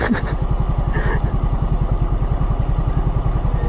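A small motorcycle engine running steadily, with an even, rapid pulsing beat.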